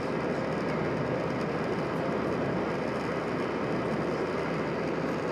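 Steady, loud roar of an Airbus A320-232's IAE V2500 turbofan engines and airflow, heard from a cabin seat over the wing during the climb after takeoff, with a faint steady hum under it.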